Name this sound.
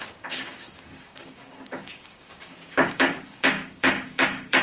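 hammer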